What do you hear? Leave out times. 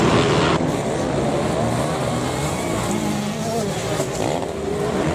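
Motocross bike engines revving up and down on the track, the pitch rising and falling as riders work the throttle.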